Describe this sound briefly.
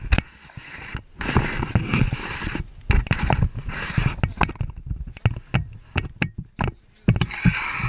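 Handling noise from a GoPro on a handheld pole being moved about: irregular sharp clicks and knocks, with stretches of rushing, rubbing noise.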